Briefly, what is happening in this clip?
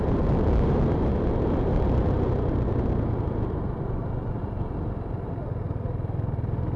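KTM Duke 390's single-cylinder engine running as the bike rolls and slows at town speed, under a constant rush of wind noise.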